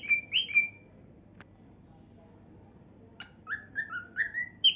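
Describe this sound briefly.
Cockatiel singing: whistled phrases that rise and fall in pitch, broken up by bursts of quick chirps.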